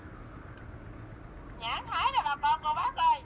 Speech > Solo speech
Nhẵn Thái Bà Con Cô Bác Ơi
Woman sell fruit. Record use iPhone 7 Plus 2024.12.04 07:56.
business, fruit, viet, voice